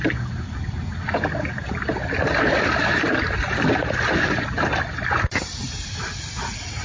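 Water sloshing and splashing in a plastic paddling pool as a black Labrador retriever wades and dunks its head in it, in a quick run of irregular splashes that grows busier midway and breaks off suddenly a little past five seconds in.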